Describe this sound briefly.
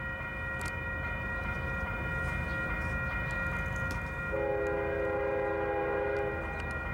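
Diesel freight locomotives rumbling past with a steady high whine over the engine, while a locomotive air horn sounds two long blasts, two short ones and a final long blast that drops in pitch as the locomotive passes.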